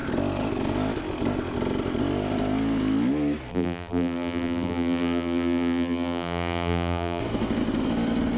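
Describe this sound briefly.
2016 KTM 300 XC-W's single-cylinder two-stroke engine being ridden off-road. Its pitch rises and falls repeatedly as the throttle is opened and closed, with a brief drop in level late on.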